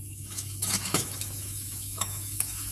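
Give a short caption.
Hot oil sizzling softly around split urad dal (black gram) and mustard seeds in a frying pan, with scattered small pops and crackles.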